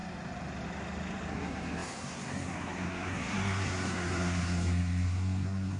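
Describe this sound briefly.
A fire engine's diesel engine running as it pulls out.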